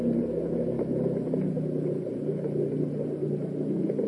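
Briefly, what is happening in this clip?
A low, steady engine drone, typical of a boat's motor and propeller heard through the water at the seabed camera.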